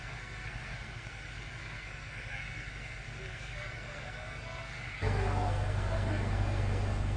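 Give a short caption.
Steady low rumble of an idling diesel locomotive.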